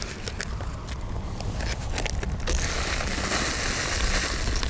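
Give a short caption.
Soil scooped with a plastic hand scoop and poured into a black plastic nursery bag, with gritty scraping and the bag's plastic crinkling, in irregular bursts over a steady low rumble.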